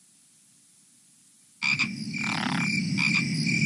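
Frogs croaking in a night swamp ambience on a film soundtrack, starting suddenly about two seconds in after silence, with a high repeated chirping above a low steady hum.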